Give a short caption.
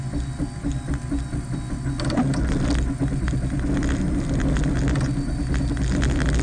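3D printer running, a steady low rumble with short pitched whines from its stepper motors that change pitch as the head moves.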